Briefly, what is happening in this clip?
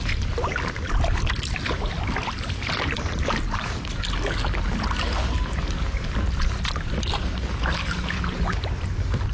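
Kayak paddling.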